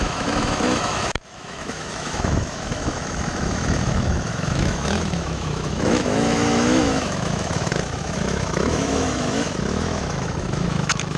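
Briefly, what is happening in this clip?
Dirt bike engine running hard under the rider, its pitch rising and falling with the throttle and gear changes, heard from the rider's helmet.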